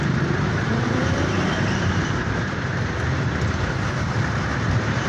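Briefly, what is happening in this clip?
Jeepney engine running steadily under way, heard from the front seat of the cab together with road noise.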